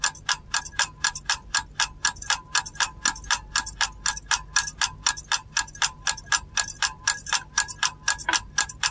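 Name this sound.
clock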